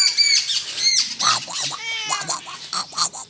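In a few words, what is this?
animal calls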